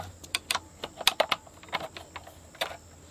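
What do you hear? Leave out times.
Irregular clicks, knocks and light clatter of camping gear being handled and put together, likely the parts of a camp table being assembled, over a steady high-pitched tone.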